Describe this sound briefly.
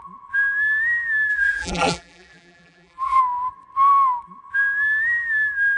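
A whistled tune plays a short bending phrase that moves between a low and a high pitch.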